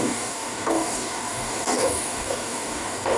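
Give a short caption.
Wooden spatula stirring ground pork and onions in a nonstick frying pan: about ten short, irregular scrapes and knocks against the pan, over a faint sizzle.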